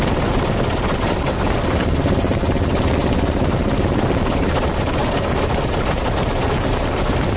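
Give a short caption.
Police patrol helicopter in flight, heard from on board: a steady rotor and engine noise that holds even throughout.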